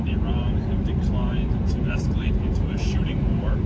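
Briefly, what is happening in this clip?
A man talking over the steady low drone of a semi-truck's engine and road noise inside the moving cab.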